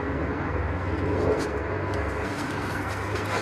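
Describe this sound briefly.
Irregular small clicks and taps of hands working the oil pan drain plug tight, over a steady low hum.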